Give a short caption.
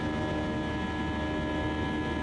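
IAE V2500 turbofan engines of an Airbus A320 at climb power, heard inside the cabin: a steady drone with several steady whining tones over a low rumble.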